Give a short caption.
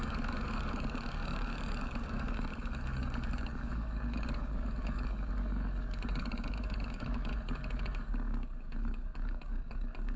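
A TAG racing kart's 125cc two-stroke engine, heard from on board.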